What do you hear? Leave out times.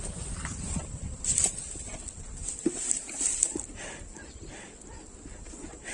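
Honeybees buzzing at an open hive, with scattered knocks and scrapes as the hive's metal-covered lid is handled and lifted off. A steady high-pitched whine runs under it all.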